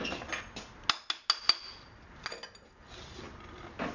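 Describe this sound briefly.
Metal clinks and clanks of a hand tool against the steel oil filter canister of a 1948 Farmall H as the canister is worked loose.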